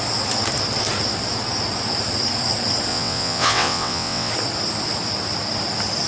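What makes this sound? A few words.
insect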